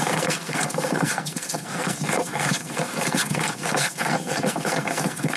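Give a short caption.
Hands kneading a soft, sweet bread dough on a floured tabletop: faint, irregular soft pats and squishes as the dough is pushed and folded.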